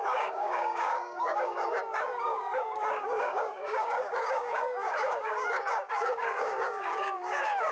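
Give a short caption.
A pack of dogs howling together: many long, overlapping howls at different pitches, with short barks and yips scattered through them.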